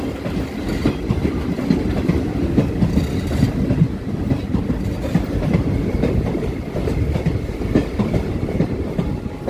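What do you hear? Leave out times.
Passenger train running along the track, heard from on board beside the coaches: a steady rumble with a fast clickety-clack of the wheels over the rails. A faint high wheel squeal comes and goes.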